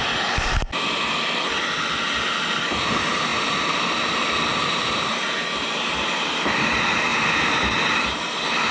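Electric heat gun running steadily, its fan blowing hot air onto the kayak's plastic hull to melt a plastic welding rod into the crack. A brief knock about half a second in.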